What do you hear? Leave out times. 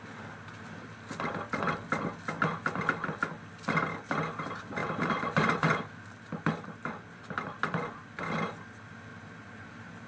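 A metal baking tray knocking and rattling as hands pat and press minced kofta meat into it, in irregular clusters of sharp knocks with short lulls between. A steady low hum runs underneath.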